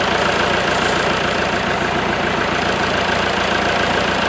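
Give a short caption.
Farm tractor engine idling steadily.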